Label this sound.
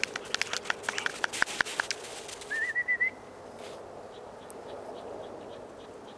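whistle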